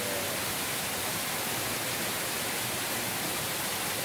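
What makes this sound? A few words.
waterfall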